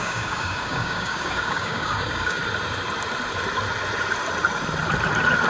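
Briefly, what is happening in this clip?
Muffled underwater sound through a camera's waterproof housing: scuba regulator breathing.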